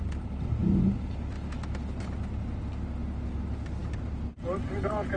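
Vehicle engine idling steadily, heard from inside the cab as a low rumble. It breaks off briefly near the end, and a voice follows.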